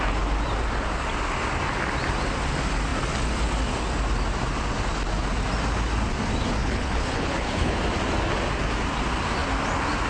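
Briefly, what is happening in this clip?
Road traffic on a multi-lane city street: a steady wash of cars driving past, swelling now and then as a vehicle goes by.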